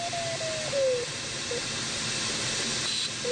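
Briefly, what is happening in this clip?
Inside a glider cockpit, air rushes steadily over the canopy while the audio variometer sounds a single tone that wavers up and down in pitch as the glider rides turbulent lift.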